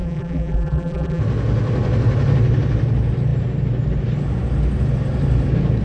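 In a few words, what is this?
truck engine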